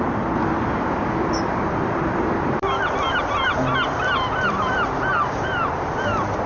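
Steady background hiss, then, after a cut about two and a half seconds in, a bird calls a quick run of about ten short calls that come more spaced out toward the end.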